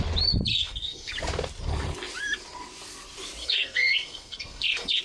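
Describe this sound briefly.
Pet budgies chirping in quick, repeated bursts, with a few dull thumps and wing flaps among the calls as birds move about and land.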